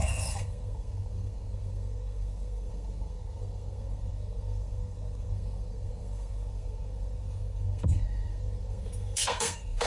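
Low steady background hum, with a brief soft noise just after the start, a single click about seven and a half seconds in, and a quick cluster of sharp clicks near the end.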